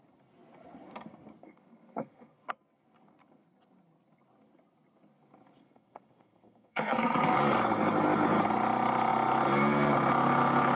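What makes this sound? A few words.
kart engine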